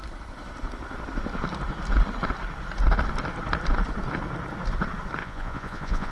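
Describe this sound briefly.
Classic cross-country skis hissing along the tracks, with scattered clicks of ski poles planting in the snow. Wind rumbles unevenly on the skier's body-worn camera microphone throughout.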